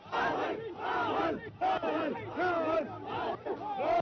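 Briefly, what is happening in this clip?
A crowd of men shouting and cheering together, loud and in repeated surges.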